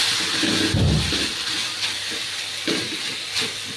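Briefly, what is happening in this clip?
Maggi instant noodles stir-frying in a stainless steel wok: a steady sizzle, with a spatula scraping and tapping against the metal over and over as the noodles are tossed.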